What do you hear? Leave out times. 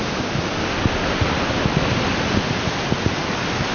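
Large gale-driven lake waves breaking and surging against concrete breakwater blocks and the shore, with strong wind buffeting the microphone.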